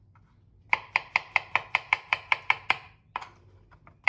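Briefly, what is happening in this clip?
Small kitchen knife slicing mushrooms on a wooden cutting board.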